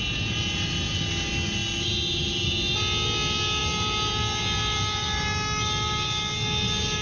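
Several car horns held down at once in a traffic jam, their steady tones overlapping, with new horns joining about one and a half and two and a half seconds in, over the low rumble of idling traffic.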